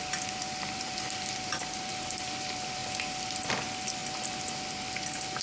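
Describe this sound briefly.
Breaded pork-and-cheese cutlets deep-frying in a pot of hot oil.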